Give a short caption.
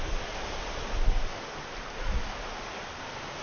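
Surf washing onto the beach as a steady hiss.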